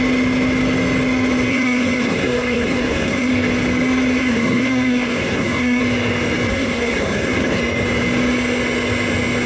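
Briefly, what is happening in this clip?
Electric hand mixer running with its twin beaters in a bowl, beating margarine, butter, sugar and egg into cookie dough.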